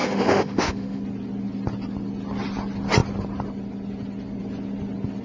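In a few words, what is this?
snake in sand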